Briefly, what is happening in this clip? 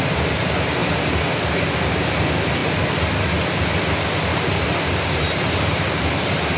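Rain falling in a steady, even hiss.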